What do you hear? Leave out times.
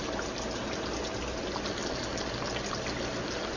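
Pot of beef birria broth simmering, bubbling steadily with a liquid, pouring sound as a ladle skims fat off the surface.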